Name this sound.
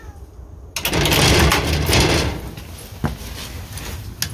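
cat, sliding door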